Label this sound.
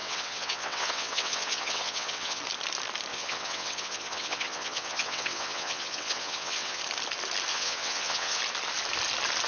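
rain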